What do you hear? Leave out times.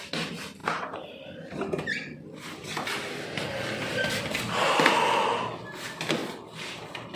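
A hotel room door being opened by its metal lever handle.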